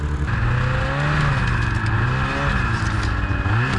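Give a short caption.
Ski-Doo snowmobile engine running while the sled reverses down a loading ramp, its pitch rising and falling repeatedly as the throttle is worked. The sled's reverse warning beeper sounds a short high beep over and over throughout.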